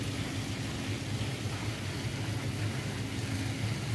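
A running engine's steady low drone, unchanging throughout.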